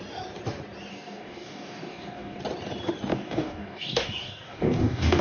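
A knife cutting packing tape on a cardboard shipping box, with scattered scrapes and taps from about two and a half seconds in. The cardboard crackles and knocks loudest near the end as the box is handled.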